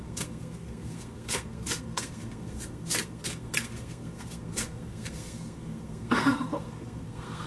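A deck of tarot cards being shuffled by hand, with sharp card snaps about three times a second that thin out after the first few seconds.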